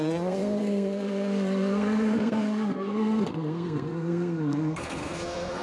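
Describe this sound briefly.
Rally car engines at full throttle on gravel stages, revs climbing and dropping through gear changes as the cars pass one after another.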